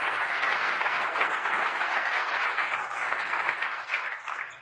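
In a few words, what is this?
audience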